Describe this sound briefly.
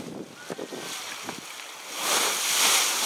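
Outdoor rushing noise.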